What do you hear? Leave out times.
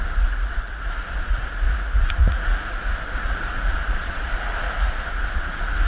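Wind buffeting the microphone of a body-worn camera on a fast ski descent, with skis hissing and scraping over packed snow.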